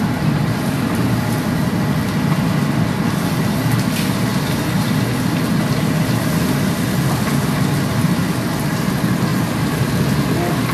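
Steady low rushing noise of a stove under a frying pan, with the soy and sesame-oil sauce simmering around the mullet milt and a few faint scrapes or pops.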